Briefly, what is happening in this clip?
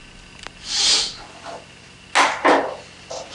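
Toiletry bottles being handled on a bathroom vanity counter: a few sharp clicks and knocks as items are picked up and set down.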